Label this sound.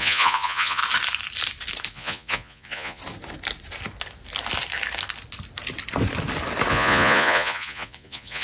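plastic packaging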